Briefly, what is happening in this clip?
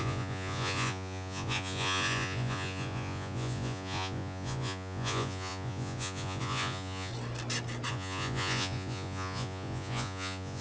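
Small scissors snipping through cardstock in many short, irregular cuts, over a steady low hum.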